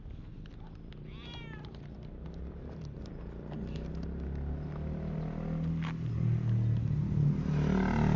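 A ginger cat meows twice, once right at the start and again about one and a half seconds in, each a short rising-and-falling call. Later a plastic bag of dry cat food rustles loudly for a second or two as it is held out to the cat.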